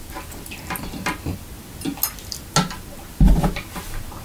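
Scattered clicks and small taps of a metal seafood pick working at food in a dish, with a heavier thump about three and a half seconds in.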